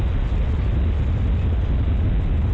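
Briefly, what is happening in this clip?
Loud, steady wind rush buffeting the microphone, heaviest in a low rumble, with no clear engine note standing out.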